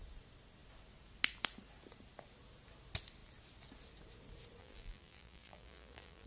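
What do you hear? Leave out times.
A small zoomable LED flashlight handled and taken apart: about six sharp clicks and light knocks as its tail switch, tail cap and battery carrier are worked.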